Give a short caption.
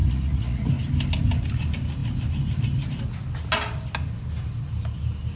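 Straight razor blade being stroked back and forth on a 5000-grit Shapton water stone loaded with slurry, a continuous wet rubbing and scraping. This is the 5K honing stage after the bevel set.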